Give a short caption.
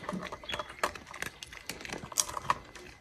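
Small dog chewing and crunching hard dog treats, with irregular quiet crunches and clicks.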